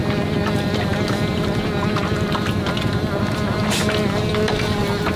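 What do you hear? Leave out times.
An insect buzzing close by: a steady, slightly wavering hum, with scattered light clicks and taps throughout.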